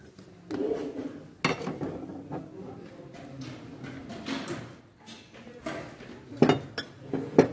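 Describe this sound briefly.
Porcelain dishes clinking and knocking as pieces are handled on shop shelves.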